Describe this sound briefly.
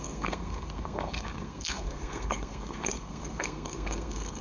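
A person chewing and biting sushi rolls: irregular small clicks and crunches.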